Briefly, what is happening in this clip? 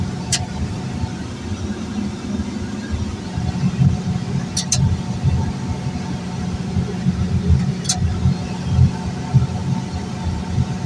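Heavy tracked earthmoving machine's diesel engine running steadily, a low rumble heard from on board the machine.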